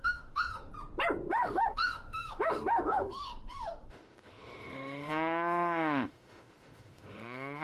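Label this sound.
cow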